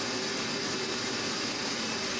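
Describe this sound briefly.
Drilling machine's spindle running steadily as a small twist drill bores through a metal shaft held in a vise, an even, unbroken machine noise.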